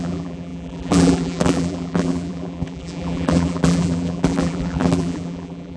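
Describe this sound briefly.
Fireworks display.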